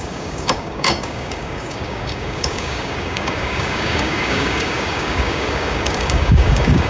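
A few sharp metallic clicks and light ticks from hand tools and metal bracket parts being handled on the ATV's steering stem, with two distinct clicks about half a second in. Low thumps near the end.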